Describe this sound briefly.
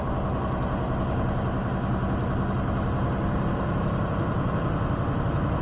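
Semi-truck's diesel engine running, heard from inside the cab as the rig drives slowly over snow, a steady drone whose pitch rises a little at times.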